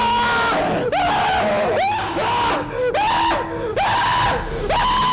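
A man yelling over and over, about once a second: each shout swoops up sharply in pitch and is held for most of a second before breaking off.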